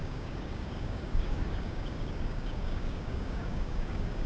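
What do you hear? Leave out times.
Low, steady rumble of wind and movement on an action camera strapped to a dog's back.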